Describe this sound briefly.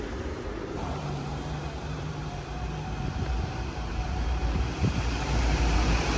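Street traffic.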